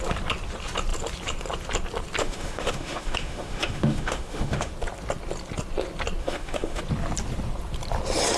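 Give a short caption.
Close-miked chewing of mouthfuls of spicy stir-fried octopus and rice: a run of wet clicks and crunches.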